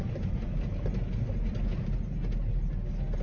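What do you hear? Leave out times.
Steady engine and road noise heard from inside a moving vehicle, with occasional faint clicks and rattles.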